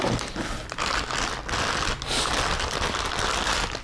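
Clear plastic bag crinkling in irregular bursts as a spinning fishing reel is unwrapped from it.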